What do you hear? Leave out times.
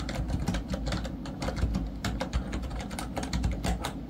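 Continuous fast typing on a Skydigital NKEYBOARD NKEY 8K membrane gaming keyboard: a dense, irregular stream of keystrokes.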